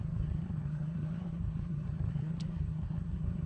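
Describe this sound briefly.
Dashcam audio of road and engine noise heard from inside a car.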